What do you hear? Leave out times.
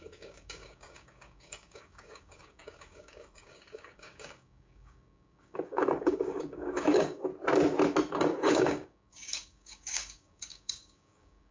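Metal parts and hand tools clinking and clicking as an electric-car charger is put back together, in scattered sharp strokes that ring briefly.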